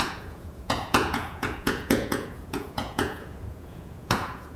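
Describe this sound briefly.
Chalk writing on a chalkboard: a quick run of sharp taps and short strokes as the letters are formed.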